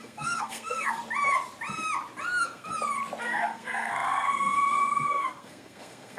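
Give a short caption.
American Water Spaniel puppies whining and squealing.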